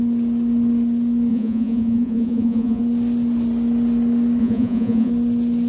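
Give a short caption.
Billy Goat walk-behind leaf vacuum running at a steady speed with a loud, even hum. The hum does not change while the machine moves over dry leaves.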